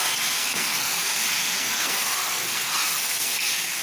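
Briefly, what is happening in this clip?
Chicken sizzling as it fries in a wok, stirred with a wooden spatula after ginger-garlic paste goes in. The sizzle slowly dies down.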